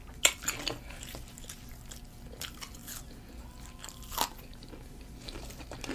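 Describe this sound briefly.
Close-miked mukbang chewing of fries: irregular crunches, wet lip smacks and mouth clicks, with no talking.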